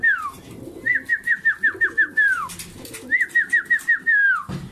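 A flock of homing pigeons feeding at a grain trough, their beaks clicking on the grain and feeder, with low cooing. Over it a bird's high whistled call comes in quick runs of about eight falling notes. Each run ends in a longer downward slide and repeats about every two seconds.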